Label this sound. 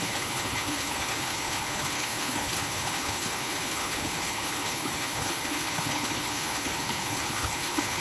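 sawmill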